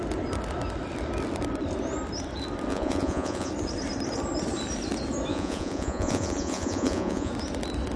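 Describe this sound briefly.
Small songbirds chirping and trilling again and again, over a steady low rumbling background.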